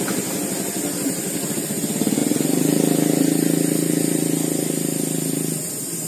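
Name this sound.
engine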